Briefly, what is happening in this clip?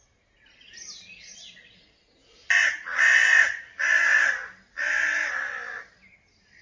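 Crows cawing in alarm at a cat, mobbing it. The harsh caws come in groups of three or four with long gaps between, one of them drawn out, and small birds chirp faintly in the pauses.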